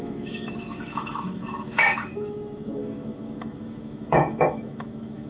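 Glass bottle and drinking glass clinking on a stone kitchen counter: one sharp knock about two seconds in and a quick double clink a little after four seconds.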